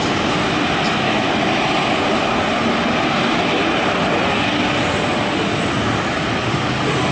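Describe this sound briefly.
Jet aircraft noise in three edited segments. First a Boeing 777 freighter rolls down the runway just after landing.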